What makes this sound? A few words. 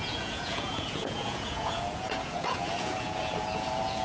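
mortar and pestle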